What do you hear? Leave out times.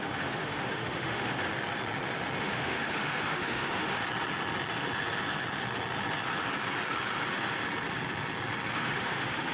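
Glassworking torch flame running with a steady hiss, lit just before and held while the glass evacuation stem is heated onto the tube envelope.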